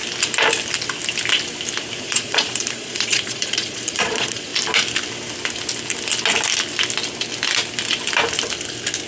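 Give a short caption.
Small pieces of bacon frying in a nonstick pan, done and being lifted out: a steady sizzle broken by frequent, irregular sharp crackles and pops of spitting fat.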